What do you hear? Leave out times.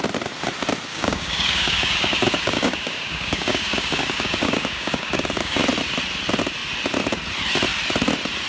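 Daytime coloured-smoke fireworks barrage going off in rapid succession: a continuous run of bangs and crackling.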